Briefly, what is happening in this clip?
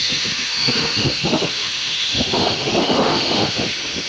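CNC plasma cutting torch hissing steadily as its arc cuts through metal plate, with irregular rough sputtering that comes and goes throughout.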